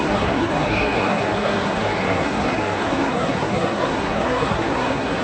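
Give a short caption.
Cotton carding machines running together: a loud, steady mechanical drone with a low hum underneath.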